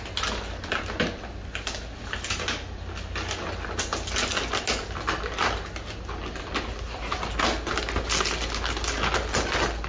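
Shipping package being opened and its contents handled: irregular crinkling, rustling and small clicks of packaging.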